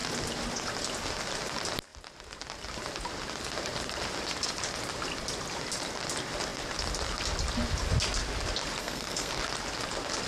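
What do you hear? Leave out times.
Steady rain falling on wet paving and a brim-full wooden rain barrel, with many small drop ticks and water splashing from a downpipe spout onto the barrel.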